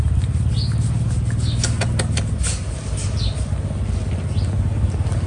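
A monkey grooming a man's hair: faint clicks and picking sounds from its fingers in the hair, a cluster of them about one and a half to two and a half seconds in, over a steady low hum, with a few faint short high chirps.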